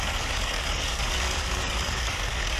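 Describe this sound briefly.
Motorcycle riding at highway speed: steady wind rush on the microphone over the engine's running note.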